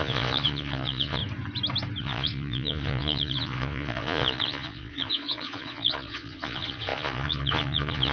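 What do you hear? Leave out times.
A brood of young chicks peeping continuously, many rapid high chirps overlapping.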